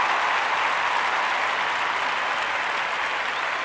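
Applause from a crowd, a dense steady clatter of many hands clapping that slowly fades.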